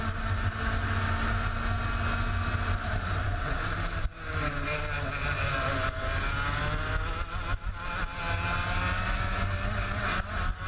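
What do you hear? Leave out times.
TKM two-stroke kart engine, heard from on board, revving hard as the kart drives a lap. Its pitch climbs steadily as the kart accelerates away and holds high along a straight.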